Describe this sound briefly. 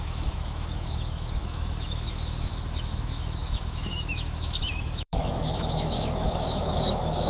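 Outdoor ambience of many songbirds singing, with quick chirps and trills overlapping, over a steady low rumble.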